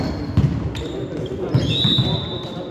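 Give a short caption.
Indoor volleyball play in a reverberant sports hall.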